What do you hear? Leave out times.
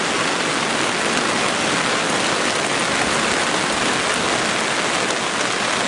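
Steady rain falling, an even hiss that holds unchanged.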